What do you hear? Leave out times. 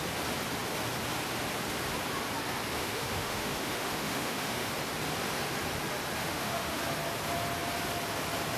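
Heavy rain pouring down together with floodwater rushing along a flooded street: a loud, steady hiss.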